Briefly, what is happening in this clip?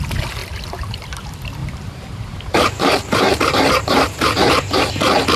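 Fresh coconut halves being scraped by hand on coconut scrapers.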